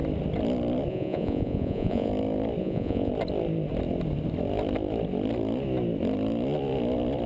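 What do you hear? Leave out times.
Dirt bike engine, heard up close from the bike itself, revving up and down over and over as the rider works the throttle along a rough desert trail, with light rattles and knocks from the bike over the ground.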